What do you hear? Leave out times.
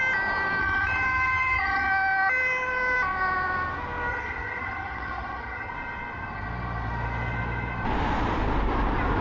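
Steady road-traffic noise.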